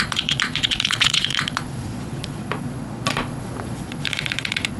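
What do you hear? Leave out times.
Mechanical keyboard with stock Gateron Cream Soda linear switches, gasket-mounted on a carbon fiber plate with GMK keycaps and no dampening, typed on in bursts of quick clacks.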